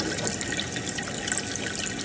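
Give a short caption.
Aquarium water bubbling and trickling: a steady stream of air bubbles fizzing at the surface with fine crackles, and a low hum that swells briefly a couple of times.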